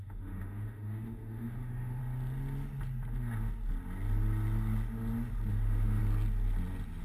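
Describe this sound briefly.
Nissan 200SX engine being revved hard and eased off again and again while driving on snow, its pitch climbing and falling in repeated sweeps. It is heard from outside the car by the side mirror.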